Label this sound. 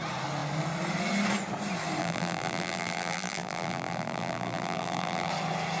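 race car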